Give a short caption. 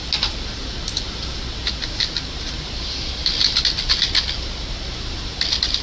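Computer keyboard typing.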